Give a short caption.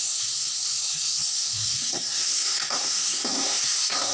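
Potatoes, fresh peas and onion sizzling steadily in hot oil in a metal pan.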